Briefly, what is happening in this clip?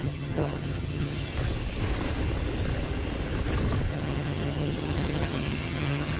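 Mountain bike ridden over rock: heavy wind noise on the microphone with frequent knocks and rattles.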